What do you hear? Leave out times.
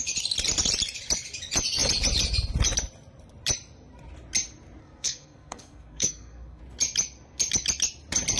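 Lovebirds chirping.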